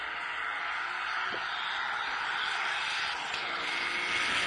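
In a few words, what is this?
car engine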